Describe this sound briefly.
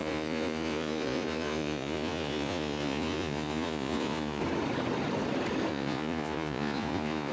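Steady city traffic noise.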